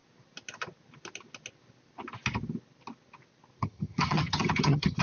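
Typing on a computer keyboard: a few scattered keystrokes, then a quicker run of keystrokes from about four seconds in.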